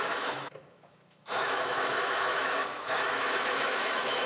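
Power drill running the pilot bit of a Hole Dozer hole saw into a cabinet's back panel. It runs briefly, stops for under a second, then drills steadily again, starting the pilot hole.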